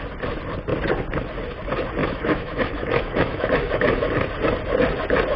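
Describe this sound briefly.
Hands rubbing sodium-silicate core sand through a wire-mesh kitchen sieve into a plastic tub, breaking up unmixed lumps of silicate: a continuous gritty scratching and rasping.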